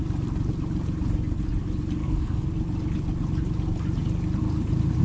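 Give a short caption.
Boat outboard motor running slowly, trimmed up for shallow water.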